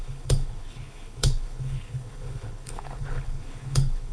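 A few sharp clicks at irregular intervals, the strongest about one and a half seconds in and near the end, over a faint low hum.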